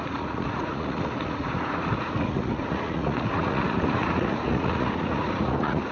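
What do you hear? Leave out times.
Mountain bike rolling fast down a dirt and gravel trail: steady tyre noise and rattling of the bike.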